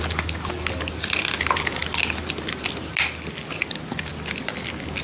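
A small dog chewing and crunching food, a run of small irregular crunchy clicks with one sharp click about three seconds in.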